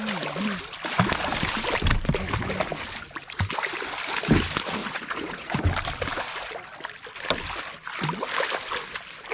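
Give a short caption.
A hooked fish thrashing hard at the surface beside a kayak: continuous splashing and spraying water with many sharp slaps and a few heavier thumps.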